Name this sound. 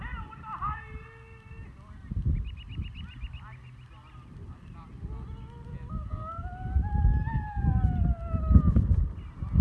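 wiffle ball bat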